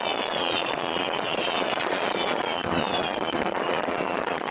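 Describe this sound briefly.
Mass New Year's Eve fireworks: a dense, continuous crackle of firecrackers and rocket bangs, with many short whistles falling in pitch throughout.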